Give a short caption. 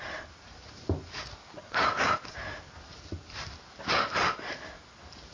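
A woman's hard breathing under exertion during sit-up ab strikes.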